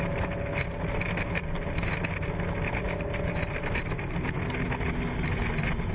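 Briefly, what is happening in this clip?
Steady wind rumble and road noise on a camera mounted on a vehicle moving at highway speed, with an engine drone whose pitch drifts slowly up and down.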